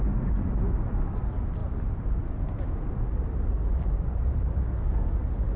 Universidade Lusofona De Humanidades E Tecnologias - Cofac - Cooperati, Campo Grande 376, 1700 Lisbo - Lusófona University Campus, Lisbon
Lisbon, Portugal, 17 May 2012